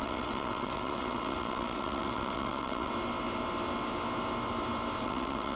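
Air conditioner running with a steady hum and a few steady tones over an even drone.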